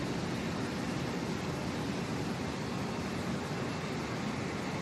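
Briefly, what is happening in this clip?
Bubble washing machine for fruit and vegetables running: water spraying from rows of nozzles onto a tank churned into foam by air bubbling, making a steady rushing noise.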